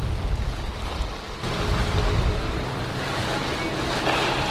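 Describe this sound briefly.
Boats running through choppy inlet waves: hull splashing and spray under heavy wind buffeting on the microphone.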